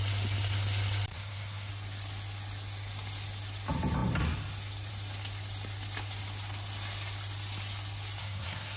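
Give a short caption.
Chicken breasts sizzling in hot oil in a nonstick frying pan, with a steady low hum underneath.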